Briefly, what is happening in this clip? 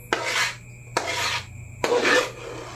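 A spoon scraping thick maja blanca pudding out of a bowl into stainless steel trays: about twenty short, irregular scraping strokes, with a steady low hum underneath.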